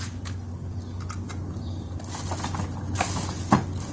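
Small handling clicks and rustles as a power cord and plug are handled, ending in a couple of sharp plastic clicks, one of them loudest shortly before the end, as the plug is pushed into an extension socket. The drill is not running.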